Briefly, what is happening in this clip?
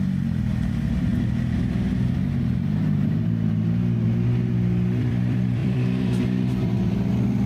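Off-road vehicle's engine running hard.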